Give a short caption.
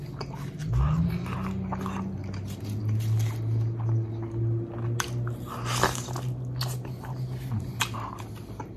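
Close-up chewing and biting of pizza and chicken wings, with many short wet mouth clicks scattered throughout.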